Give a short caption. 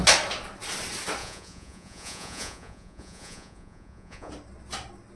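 Rustling and clattering of belongings being packed into a steel trunk, with scattered knocks as things are set down.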